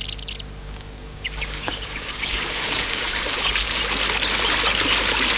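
A brook babbling and trickling, fading in about one and a half seconds in and then running steadily. A short bird chirp comes just before it, near the start.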